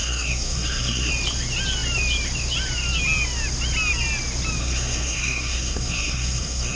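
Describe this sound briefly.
Birds calling over and over in short, falling chirps, over a steady high-pitched insect drone.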